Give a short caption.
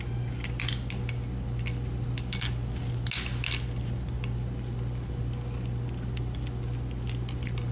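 Keys on a keyring clinking and tapping as a cat rubs against them.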